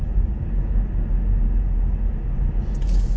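Car cruising at about 40 km/h, heard inside the cabin: a steady low rumble of engine, tyre and road noise. A man's voice begins right at the end.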